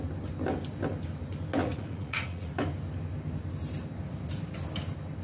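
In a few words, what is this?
spoon and pot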